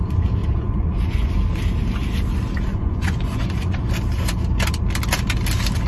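A person chewing a mouthful of sandwich, with soft mouth clicks and smacks that come more often in the second half, over a steady low rumble inside a car.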